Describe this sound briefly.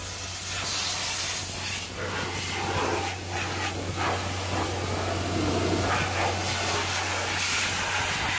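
Air blower blowing dust and chaff off a combine: a loud rushing hiss that swells and eases as the air is moved around, over a steady low engine hum.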